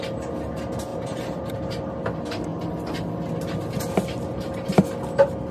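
Soft taps and scuffs of hands dredging green tomato slices through flour and fish fry in plastic bowls, with a few sharper clicks in the second half, over a steady hum.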